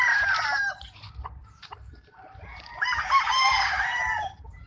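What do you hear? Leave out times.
Several gamefowl roosters crowing in turn.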